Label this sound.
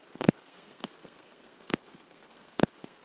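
audio crackle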